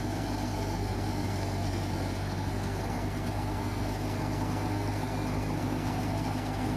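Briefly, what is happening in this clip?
Massey Ferguson 375 tractor's diesel engine running steadily under load, driving a wheat thresher whose drum and fans add a steady whirring rush.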